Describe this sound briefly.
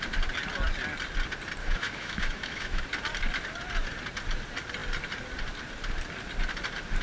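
Background talking from a group of people walking, with light rattling and clicking from a marching snare drum and its carrier.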